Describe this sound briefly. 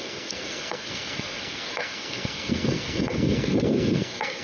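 Water trickling and dripping as the octopus is washed by hand, with scattered small drips and taps.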